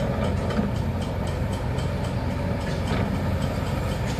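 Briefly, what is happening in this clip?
Kobelco SK200 hydraulic excavator running at work, its diesel engine a steady drone.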